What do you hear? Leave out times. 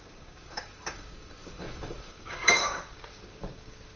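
A metal teaspoon clinking and tapping against small bowls and containers while salt is measured out. There are a few scattered light knocks.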